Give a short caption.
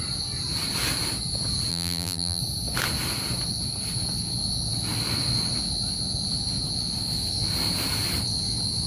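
Steady high-pitched chirring of insects in the evening.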